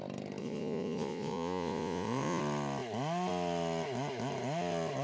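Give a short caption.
Two-stroke chainsaw idling steadily.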